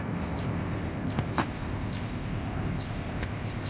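A puppy eating from a bowl: scattered short clicks and crunches of chewing and of the bowl, with two sharper clicks about one and a half seconds in, over a steady low rumble.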